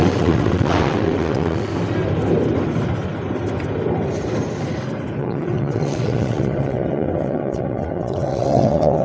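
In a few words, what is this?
rumble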